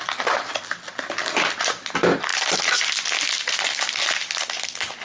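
Clear plastic bag crinkling and crackling in the hands as a small vinyl keychain is unwrapped from it, with one sharper, louder crackle about two seconds in.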